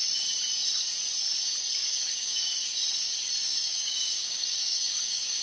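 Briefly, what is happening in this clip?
Dense night chorus of insects, crickets and katydids, chirping and trilling together in a steady, high-pitched wash with quick repeating pulses.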